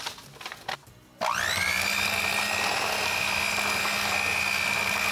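Electric hand mixer switched on about a second in, its motor whine rising quickly to speed and then running steadily, beating cream cheese, eggs and sweetener in a glass bowl. Before it, a soft rustle of the sweetener bag.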